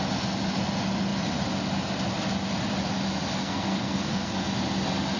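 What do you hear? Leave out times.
Claas Lexion 760 combine harvester working under load as it cuts wheat: a loud, steady engine and threshing-machinery drone that grows closer as the machine passes.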